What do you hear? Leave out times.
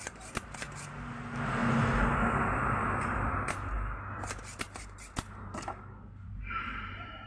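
Sharp clicks and clatter of hand tools working a CRT TV's colour-drive circuit board while transistors are desoldered.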